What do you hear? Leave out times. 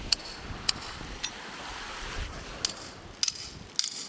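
Steel chisel driven into rock with a hand hammer, cutting around a fossil.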